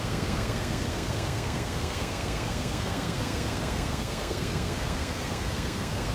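A steady, even hiss with a low rumble under it, unchanging throughout, with no distinct sounds in it.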